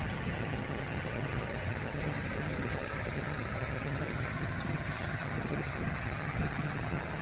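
Shallow river water flowing over a gravel and stone bed, a steady babbling rush, with irregular low rumbles of wind on the microphone.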